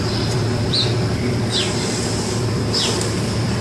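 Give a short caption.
Small birds calling faintly, a scatter of short high chirps that each fall in pitch, about eight in all, over a steady high insect buzz.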